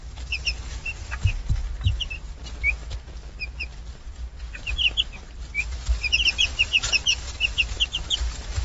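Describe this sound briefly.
A brood of young chicks peeping: many short, high chirps in quick runs, coming and going throughout.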